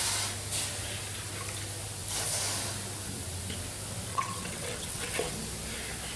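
Water splashed by hand onto a hot Cerakote-coated two-stroke motorcycle exhaust, sizzling into steam in two short hisses, near the start and about two seconds in, followed by a few light drips and ticks.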